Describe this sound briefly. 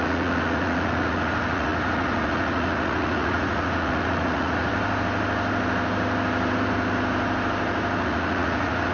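Ship's diesel engine running steadily in the engine room: a loud, unchanging machinery drone with no rise or fall in speed.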